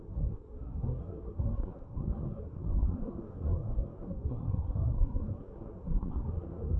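Wind rushing and buffeting over the microphone of a small camera mounted on a model rocket in flight, a gusty low rumble that swells and fades.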